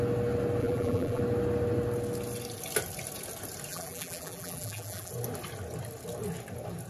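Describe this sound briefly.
Consul Super Cargo CWL10A top-loading washing machine ending its spin between rinses.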